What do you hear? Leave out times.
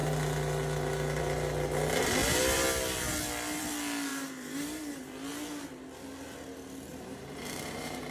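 MotoGP race bike engines running in the pit lane, the note held steady for stretches.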